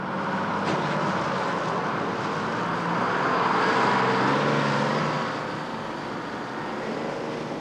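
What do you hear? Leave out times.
A bus engine running as the bus drives across a lot.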